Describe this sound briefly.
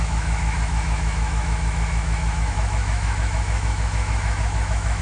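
1995 GMC 3500 HD's 6.5L diesel V8 idling steadily just after a cold start, with an even pulse.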